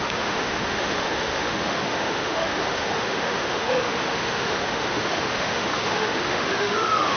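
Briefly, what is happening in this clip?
Steady rush of water from an artificial waterfall splashing into a pool.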